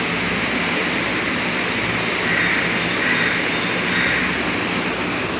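Steady rushing background noise with a low, even hum underneath, unchanging throughout; no distinct handling sounds stand out.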